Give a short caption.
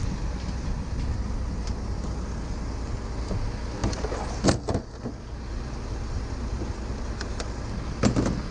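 A vehicle running with a steady low rumble, and scattered knocks and clanks over it.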